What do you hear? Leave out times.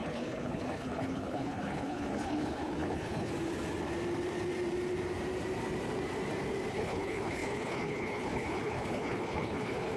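Yokohama Minatomirai Railway Y500-series electric train pulling into the station and running past close by at low speed, slowly growing louder.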